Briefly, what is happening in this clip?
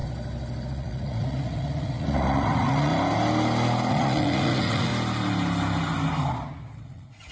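Car engine revving.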